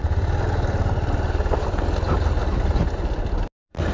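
Motorcycle engine running while riding, a steady low rumble mixed with road and wind noise. The sound cuts out for a moment about three and a half seconds in, then resumes.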